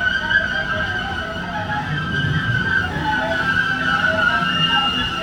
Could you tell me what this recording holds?
Soundscapes > Urban
GREENLINE 002 LOOPED
The sound of an MBTA Green Line train in downtown Boston screeching as it rounds a corner. This sound is looped smoothly.
subway, screeching